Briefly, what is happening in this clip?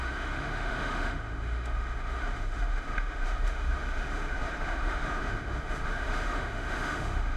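Honda TRX 250 four-wheeler's engine running under way at riding speed.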